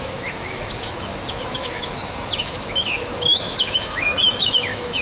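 Dry-erase marker squeaking on a whiteboard as words are written: a quick run of short, high, chirping squeaks over a faint steady hum.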